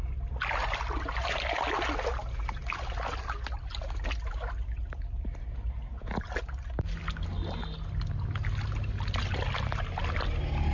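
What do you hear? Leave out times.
Hands sloshing and stirring through shallow muddy water.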